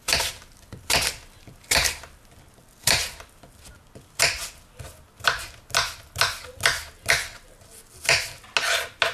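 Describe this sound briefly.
Kitchen knife cutting an apple into pieces on a wooden cutting board: crisp cuts through the apple flesh, each ending in a sharp knock of the blade on the board, in irregular runs of several quick strokes separated by short pauses.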